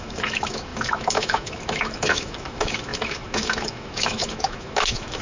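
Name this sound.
dripping water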